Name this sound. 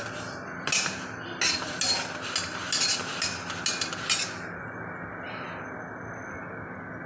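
spatula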